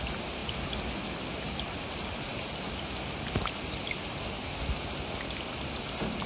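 Rain falling into shallow standing water: a steady patter with individual drops ticking sharply through it.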